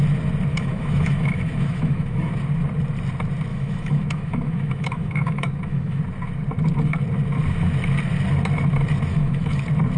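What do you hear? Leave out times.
Airflow buffeting the microphone of a camera mounted on a hang glider in flight: a steady low rumble that swells and eases, with a few faint ticks.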